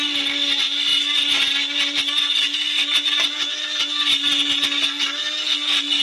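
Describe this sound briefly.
Borosil portable personal blender's small motor running steadily with a high whine, churning a thick mix of mango, milk and sugar in its jar.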